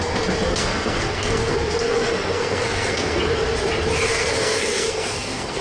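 Full-size aluminum R2-D2 replica driving and turning on a hardwood floor: a steady drive-motor whine over the rumble of its wheels rolling. This is a test drive on center-foot casters newly refitted with rollerblade wheels in place of ones whose bearings had been grinding.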